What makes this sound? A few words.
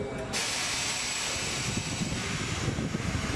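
air hiss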